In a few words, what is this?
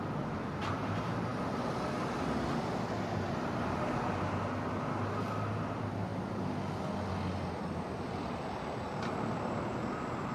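traffic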